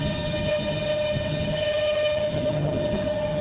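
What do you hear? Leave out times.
RC model jet's pusher-propeller motor whining steadily at full throttle.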